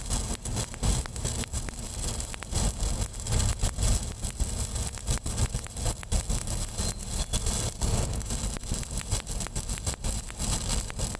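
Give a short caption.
Stick (shielded metal arc) welding arc on a large-diameter pipe: a continuous dense crackling and sizzling as the electrode burns, over a low rumble.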